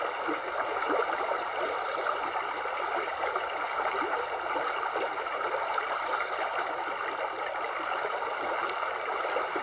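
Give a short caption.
Shallow river flowing over stones, a steady rushing of water.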